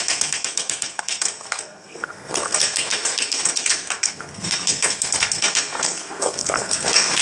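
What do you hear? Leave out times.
Airsoft electric guns firing on full auto: several bursts of rapid clicking, with short pauses between them.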